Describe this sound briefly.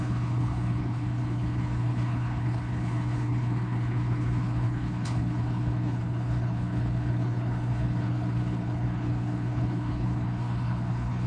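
GE front-loading washing machine running with a steady motor hum as its drum turns a light load of three towels.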